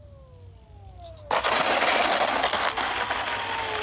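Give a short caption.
E-flite 64mm electric ducted-fan F-16 Falcon landing. The fan's whine falls steadily in pitch on the approach.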